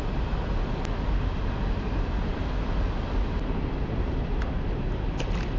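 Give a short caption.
Steady low rumbling noise buffeting the GoPro's microphone, with a few faint clicks.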